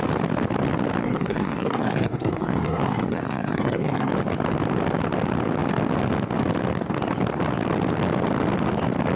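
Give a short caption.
Steady wind rushing and buffeting over the microphone of a rider on a moving bicycle.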